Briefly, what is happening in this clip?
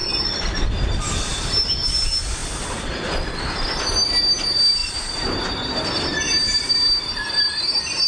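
Freight train of loaded open hopper wagons rolling past close by, a low rumble and rattle of wheels on rail.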